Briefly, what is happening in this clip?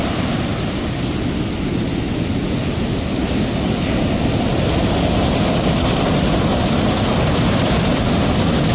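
Steady rushing noise of ocean surf and wind, slowly swelling and easing.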